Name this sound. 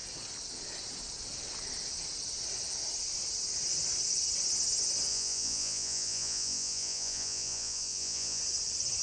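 cicada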